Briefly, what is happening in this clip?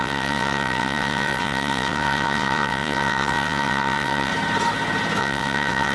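John Deere 5055D tractor's three-cylinder diesel running steadily under load while driving a John Deere 348 square baler, with a constant high whine over the engine's drone.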